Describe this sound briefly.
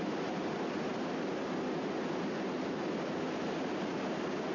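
Stalled subway train standing at the platform, giving a steady loud rushing noise with a low hum.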